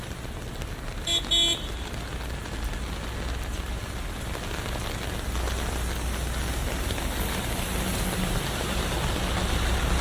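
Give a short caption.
Steady rain pattering on an umbrella over city street traffic.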